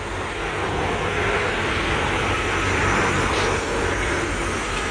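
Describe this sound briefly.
Steady vehicle noise.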